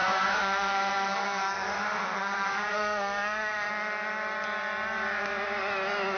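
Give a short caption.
Radio-controlled racing powerboats at full speed, their small petrol two-stroke engines running at high revs without a break, the pitch wavering up and down as the boats speed along and turn.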